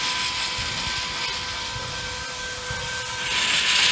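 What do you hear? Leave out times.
Nickel Plate Road 765, a Lima-built 2-8-4 Berkshire steam locomotive, blowing steam from its open cylinder cocks while moving slowly.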